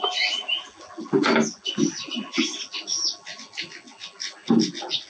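Birds chirping in the background, broken by a few sharp knocks; the loudest comes about a second in.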